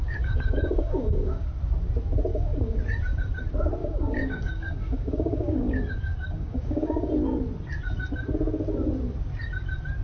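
Domestic pigeons cooing, one low coo after another about once a second. A short, higher two-note chirp from another bird repeats about every second and a half.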